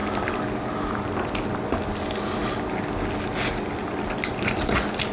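Hands rolling a raw stuffed flank steak on a wooden cutting board: faint soft squishing of the meat, with a few light taps about one and a half seconds in and near the end, over a steady low room hum.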